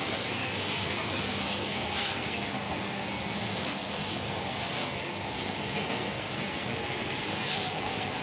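Steady machinery rumble and hiss aboard a river passenger launch, with a low hum that comes in about a second in.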